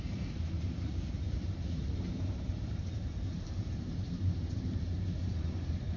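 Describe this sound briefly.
Freight train cars (tank cars and covered hoppers) rolling past close by: a steady low rumble of steel wheels on the rails.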